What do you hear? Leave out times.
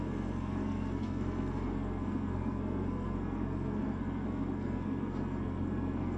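Wacker Neuson 38Z3 mini excavator's diesel engine running steadily.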